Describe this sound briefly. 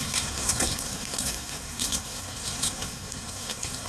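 Sheep grazing on giant cane (Arundo donax) shoots: faint, irregular crisp clicks and crunches of the stalks being bitten off and chewed.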